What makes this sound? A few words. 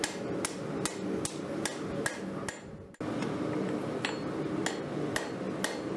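hammer on anvil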